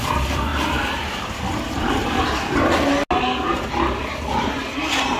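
Farm animals calling over the rustle of grain being poured and a shovel scraping through feed on concrete. The sound cuts out for an instant just before three and a half seconds in.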